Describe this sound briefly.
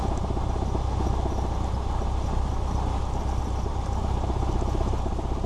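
Cessna 172S's four-cylinder Lycoming engine and propeller running steadily at low taxi power, a continuous drone heard from inside the cabin.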